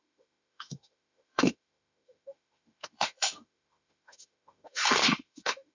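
A few scattered clicks and knocks, with a short rustling noise about five seconds in, picked up by open microphones on a video call.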